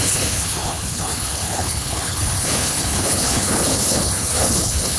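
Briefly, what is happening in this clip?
Gravity-feed air spray gun hissing as it sprays single-stage paint. The trigger is let go for a few brief pauses.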